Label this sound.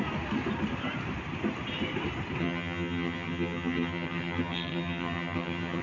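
vehicle horn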